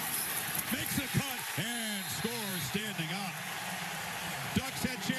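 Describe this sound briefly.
Television football broadcast: a commentator talking over a steady hiss of stadium crowd noise.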